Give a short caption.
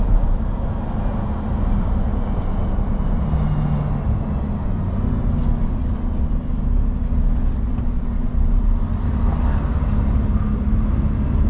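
Refuse truck's diesel engine heard from inside the cab while driving: a steady low drone with road noise, the engine note shifting in steps as the truck changes pace.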